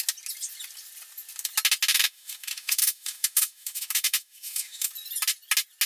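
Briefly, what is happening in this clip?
Irregular clicks, knocks and scraping of vinyl floor planks being handled and fitted.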